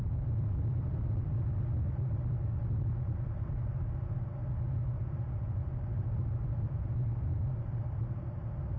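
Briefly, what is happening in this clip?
Steady low rumble, loud and unbroken, with no distinct events.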